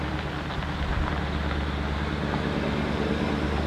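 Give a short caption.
Scania R143E 500's V8 diesel engine running with straight pipes as the truck pulls a wide load.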